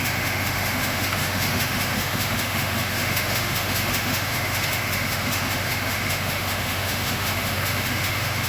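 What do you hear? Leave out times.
Massey Ferguson 180 tractor engine running steadily under load as it pulls and drives a Deutz-Allis GP2.30 round baler, mixed with the steady running of the baler's machinery.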